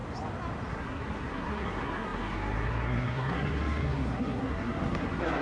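Outdoor background of faint distant voices with a low rumble that swells and fades in the middle, like a vehicle going by, and a short burst of noise near the end.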